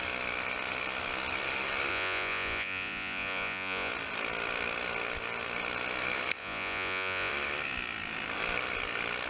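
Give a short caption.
Briggs & Stratton flathead engine of a dirt-track racing kart at full throttle, heard from on board. Its pitch rises along each straight and drops into each turn, repeatedly.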